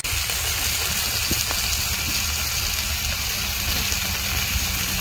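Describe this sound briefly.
Chicken pieces sizzling on a cast-iron grill grate over a wood fire, a steady hiss.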